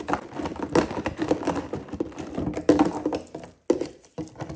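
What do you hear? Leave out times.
Three short hissing sprays onto a chainsaw guide bar and chain. After a brief pause comes a long stretch of rapid scrubbing and scraping as the bar and chain are cleaned.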